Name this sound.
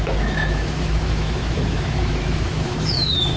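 bird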